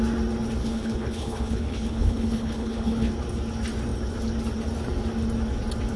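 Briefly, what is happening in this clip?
Steady light rain falling on wet pavement and puddles, with scattered sharper drip clicks. A steady low hum runs underneath.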